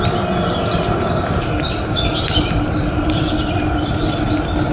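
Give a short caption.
Small birds chirping and calling on and off, with a few sharp, isolated pops from a wood campfire crackling.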